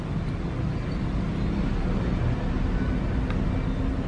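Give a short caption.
Steady low background rumble, even and unbroken, like distant traffic or a room's ventilation.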